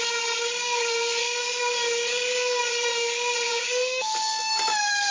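Electric random orbital sander running against a pallet-wood board, a steady motor whine with overtones. A little over three and a half seconds in, the whine jumps abruptly to a higher pitch and then wavers slightly as the sander is worked.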